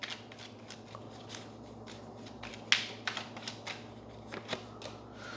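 A tarot deck being shuffled by hand: an irregular run of soft card clicks and flutters, the strongest a little after two and a half seconds in.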